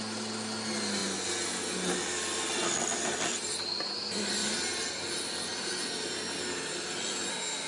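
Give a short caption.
Table saw running and ripping softwood boards, the blade hissing through the wood.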